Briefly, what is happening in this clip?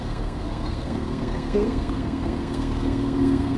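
Motorcycle engine running steadily while riding, heard from a mic inside the rider's helmet over wind and road rumble.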